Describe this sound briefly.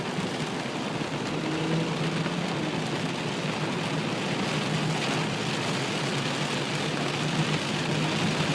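Heavy rain on a car, heard from inside the cabin as the car drives along a wet road: a steady, pretty loud downpour, coming down in handfuls, over the low hum of the car.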